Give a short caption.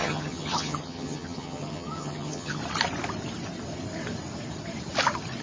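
Shallow water sloshing and splashing around a person's legs as they wade and shift through weedy marsh water. A few separate splashes stand out.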